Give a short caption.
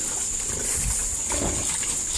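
A group of pigs feeding at a trough of whey, with scattered soft grunts, slurps and snuffles.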